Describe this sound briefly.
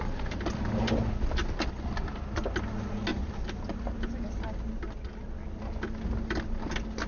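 2003 Land Rover Discovery 2's V8 engine running at low revs in the cabin as the truck crawls over rough ground, a steady low drone. Over it come frequent clicks and rattles as the body and loose contents jolt on the rocks.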